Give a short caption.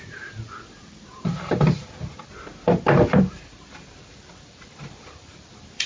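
Pallet-wood boards handled on a wooden bench frame: a string of separate wooden knocks and short scraping slides of wood on wood.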